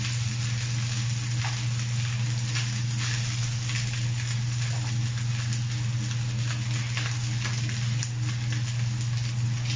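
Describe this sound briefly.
Ground pork sizzling as it fries in a nonstick wok, a steady hiss with scattered small pops and crackles, over a steady low hum.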